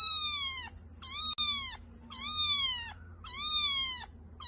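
Young kitten mewing: five high-pitched calls about a second apart, each rising then falling in pitch.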